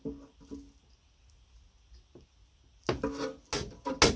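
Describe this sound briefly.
Hammering on metal over a small steel anvil, working a tab on an old sheet-metal seed hopper.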